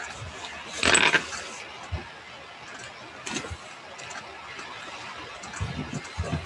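Loose sheets of paper rustling as they are moved and laid on a sketchbook on a desk, with one loud rustle about a second in and a few soft thumps of the paper and hand on the desk near the end.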